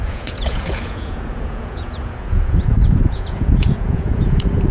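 Wind buffeting the microphone in low, uneven gusts from about two and a half seconds in, with faint bird chirps and a few sharp clicks.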